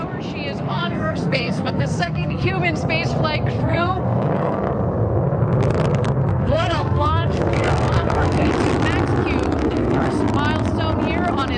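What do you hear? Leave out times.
Blue Origin New Shepard rocket's BE-3 engine at liftoff, a loud, dense, steady rushing roar.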